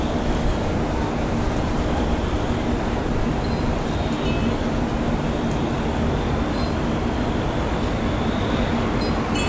Sound effects > Natural elements and explosions
EXTERIOR HOUSE GARDEN RESIDENTIAL AREA, CARS, CRICKETS, A LOT OF WIND, WIND CHIMES, MUMBERS, STEPS, DOORS
EXTERIOR GARDEN OF HOUSE RESIDENTIAL AREA, CARS, CRICKETS, A LOT OF WIND, WIND CHIMES, MURMURS, STEPS, DOORS. Full version of more than 20 minutes. Write to me for the full version.
HOUSE, GARDEN, town